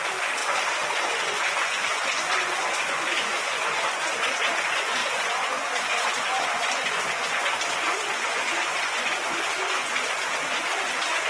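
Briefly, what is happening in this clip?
Heavy rain falling steadily onto a wet street and standing water, a dense, even hiss of drops with no let-up.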